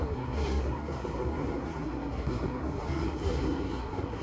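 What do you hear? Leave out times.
Hong Kong MTR M-train electric multiple unit running, heard from inside the carriage: a loud howl of several whining tones that slowly fall in pitch over the rumble of the car.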